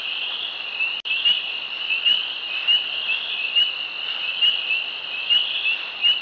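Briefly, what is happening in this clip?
A dense chorus of frogs calling together as a steady, shrill massed trilling.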